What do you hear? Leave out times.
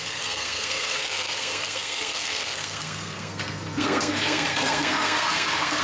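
Water running with a steady hiss that stops and starts, with a low steady hum in the quieter stretch between.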